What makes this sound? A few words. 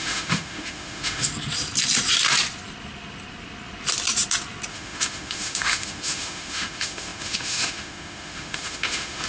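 scissors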